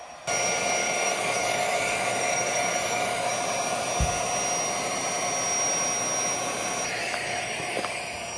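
Electric air-mattress pump switching on about half a second in and running with a steady whir, easing off near the end.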